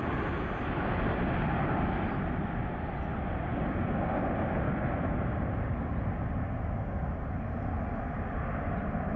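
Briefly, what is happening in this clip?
Airbus A330-200's Rolls-Royce Trent 700 turbofans at takeoff thrust as the jet rolls past, lifts off and climbs away.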